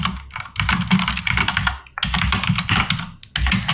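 Typing on a computer keyboard: a quick run of keystrokes, fairly quiet, with a short pause about halfway through.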